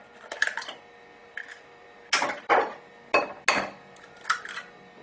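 Eggs knocked against a ceramic bowl and their shells broken open: a string of sharp knocks and cracks, some in quick pairs.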